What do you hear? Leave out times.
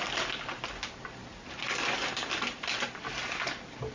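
A Walkers Max crisp packet crinkling and rustling in bursts of short sharp crackles as crisps are taken out of it by hand.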